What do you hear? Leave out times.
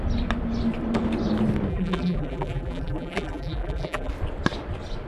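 Close-up eating sounds: wet squishing of rice and curry being kneaded by hand, with chewing and lip smacks giving a string of sharp clicks.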